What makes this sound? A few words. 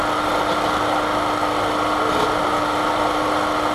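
road traffic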